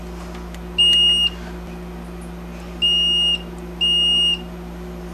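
Continuity beeper of an Amprobe 33XR-A multimeter giving three high beeps of about half a second each: one about half a second in, then two close together around two and a half and three and a half seconds in. Each beep signals continuity as the probes find connected terminals on a small tactile pushbutton switch. A steady low hum runs underneath.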